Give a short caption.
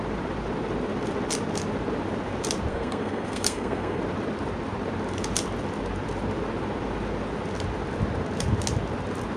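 Plastic 3x3 puzzle cube having its layers turned fast by hand: irregular sharp clicks and clacks as the layers turn and snap into line, coming in quick spurts over a steady background hiss.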